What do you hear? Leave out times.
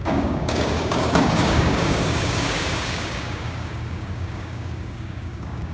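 A springboard diver entering the pool.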